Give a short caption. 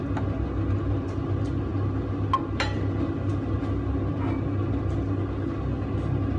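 A few sharp metallic clinks of a utensil against a stainless steel saucepan.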